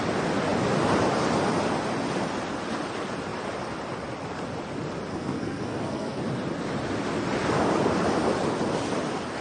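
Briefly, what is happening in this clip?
Whitewater river rapids rushing over boulders.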